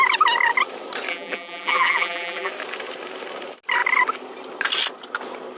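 Short chirping animal calls, three of them, each a quick pair of notes, over the faint steady sizzle of oil frying in an iron wok. A brief noisy rush comes about five seconds in.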